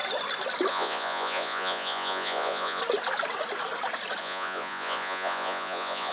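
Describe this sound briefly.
Shallow creek water trickling steadily over rocks and snowy debris. Over it a songbird sings long runs of high, rapid trills that change pitch from phrase to phrase.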